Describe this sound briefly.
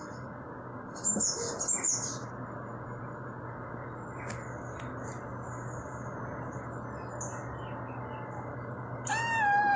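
High, sharp bird chirps play from a bird video on laptop speakers.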